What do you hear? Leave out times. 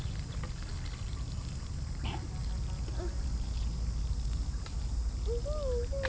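Rice-rinsing water trickling from a tilted metal pot as the washed rice is drained onto the ground, over a steady low rumble.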